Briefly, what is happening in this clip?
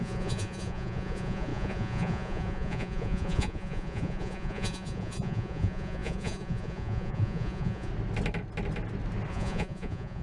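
A truck hauling a Bobcat 337 mini excavator drives along at road speed: a steady low engine and road drone. Frequent sharp metallic clinks and rattles come from the load and rig as it rides over the road.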